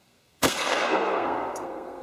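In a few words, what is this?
pistol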